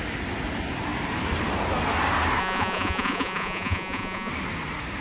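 A passing vehicle: a rush of road noise that swells about one and a half seconds in and fades away again.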